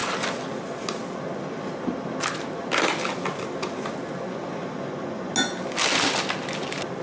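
Kitchen utensils and bowls being handled: a handful of short scrapes and clinks, one of them ringing briefly about five and a half seconds in.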